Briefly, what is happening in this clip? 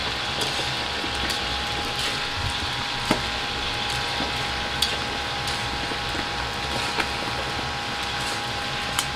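Hot oil in a wok sizzling and crackling as pieces of raw heart deep-fry in it, with scattered sharp pops. A steady mechanical hum runs underneath.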